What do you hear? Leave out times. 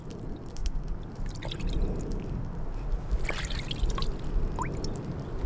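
A knife blade being rinsed by hand in a bowl of water: small splashes, sloshes and drips as fingers rub the blade in the water, with a few droplet plinks.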